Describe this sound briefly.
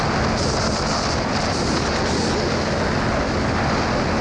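Motorcycle cruising at a steady speed: heavy wind rush on the microphone over the engine holding constant revs.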